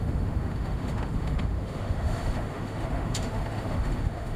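Boat's twin Yamaha 200 outboard motors running steadily at trolling speed, with wind buffeting the microphone as a heavy low rumble.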